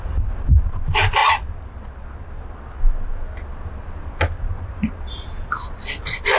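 Large kitchen knife slicing raw meat on a wooden cutting board: short rasping strokes, a pair about a second in and a quick run of them near the end.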